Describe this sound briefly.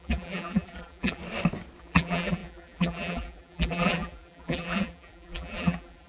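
Paint roller on an extension pole rolled back and forth in a paint tray to load it with paint.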